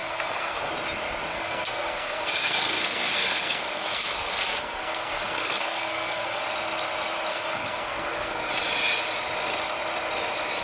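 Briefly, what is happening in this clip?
Wood lathe running with a steady hum while a hand-held chisel cuts a spinning wooden charpai leg, the scraping of the cut coming and going in repeated bursts as the tool is pressed in and eased off.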